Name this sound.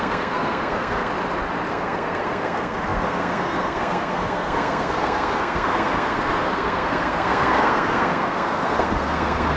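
electric scooter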